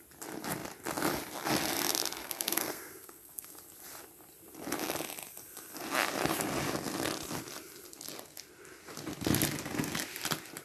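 Inflatable vinyl pool toy being handled and pressed, the plastic crinkling and rubbing in several irregular bouts of a second or two each.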